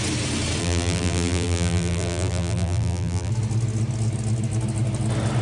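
Engine and exhaust of a classic 1960s American car running steadily at low revs as it drives slowly past.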